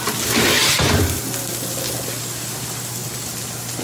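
Metal sheet pan of green beans clattering as it is pulled from the oven, a short rattle ending in one loud knock about half a second in, then a steady low hum.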